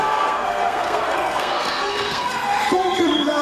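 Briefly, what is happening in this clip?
A boxing crowd in a hall cheering and shouting, many voices at once, as a boxer is introduced.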